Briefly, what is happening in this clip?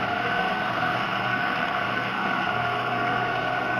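Large diesel engine idling steadily, with a steady high-pitched whine over the rumble.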